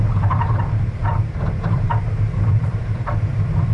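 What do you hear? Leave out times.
A vehicle driving along a gravel dirt road: a steady, loud low rumble of engine and tyres, with scattered light clicks and rattles.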